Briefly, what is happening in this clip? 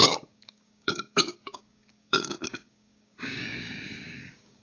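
A man gulping cola from a plastic bottle.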